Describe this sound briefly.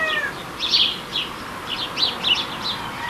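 Week-old smew ducklings peeping.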